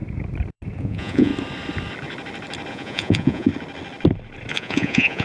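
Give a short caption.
Sound picked up by an underwater camera below lake ice.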